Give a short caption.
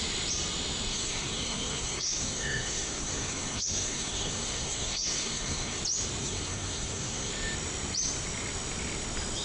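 Outdoor nature ambience: a steady high-pitched insect drone.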